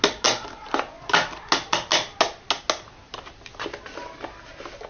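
Hands tapping and handling a hard plastic toy handbag: a quick, uneven run of about a dozen sharp plastic clicks over the first three seconds, then softer handling sounds.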